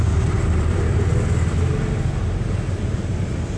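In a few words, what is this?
traffic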